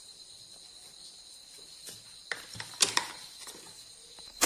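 A stainless steel rolling pin rolls dough on a floured wooden board. It gives a few soft knocks around the middle and one sharp knock near the end. A faint steady high-pitched tone runs underneath.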